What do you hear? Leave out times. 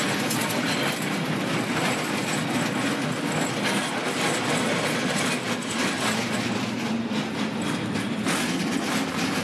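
A San Francisco cable car running on its rails: a steady rumble with frequent rattling clicks.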